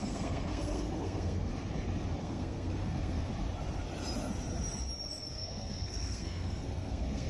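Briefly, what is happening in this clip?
Freight train of autorack cars passing close by: steady loud running noise of steel wheels on the rails.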